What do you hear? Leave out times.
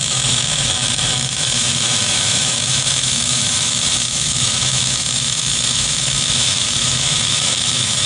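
Arc welding a steel tailgate latch bracket onto a dump truck body.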